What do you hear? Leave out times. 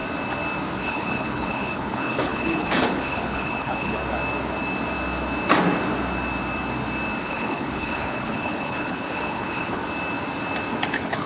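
Datien CT-300E guillotine paper cutting machine running.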